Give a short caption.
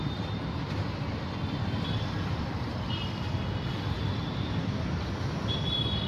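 Steady low rumble of street traffic, with a few faint short high tones now and then.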